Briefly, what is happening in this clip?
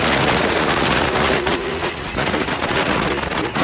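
Kawasaki KDX 80 two-stroke dirt bike engine running under way, heard from on the bike, with heavy wind buffeting on the microphone.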